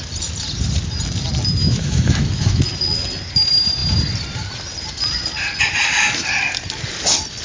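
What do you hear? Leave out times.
Farmyard sound around a pen of Nellore Jodipi sheep: occasional calls from the flock, small birds chirping in short high notes again and again, and a low rumble underneath.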